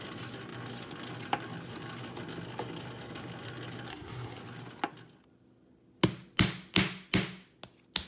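FAMAG spiral mixer running steadily with a high thin whine over its motor hum as the spiral hook kneads Neapolitan pizza dough, with a few light knocks. The mixer sound cuts off about five seconds in. Then a hand slaps the dough ball six times in quick succession.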